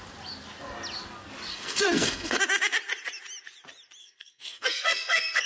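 A loud falling swoosh, then a recorded laugh: rapid high-pitched snickering in quick bursts, with a short break partway through before it picks up again.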